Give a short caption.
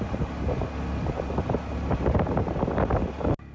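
Riding in a moving vehicle.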